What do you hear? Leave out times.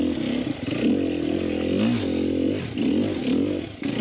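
Sherco 300 SEF single-cylinder four-stroke dirt bike engine revving up and down at low speed as it crawls over rocks.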